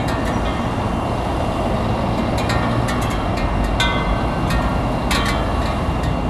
Santo Ildefonso, Portugal - Texturas Sonoras, Avenida dos Aliados
Sounds of the installation "Texturas Sonoras" by Isabel Barbas in Avenida dos Aliados, Porto.
Zoom H4n
Carlo Patrão
Porto, Portugal, 9 December, 20:30